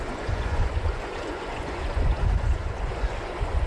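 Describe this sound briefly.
Steady rush of a riffled river flowing over rocks.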